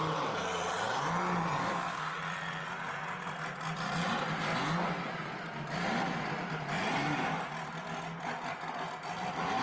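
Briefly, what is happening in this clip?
March 86G prototype's Buick V6 racing engine blipped repeatedly on the throttle, its pitch rising and falling again and again.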